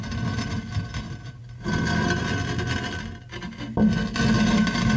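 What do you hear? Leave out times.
Ceramic toilet cistern lid scraped back and forth across the top of the tank.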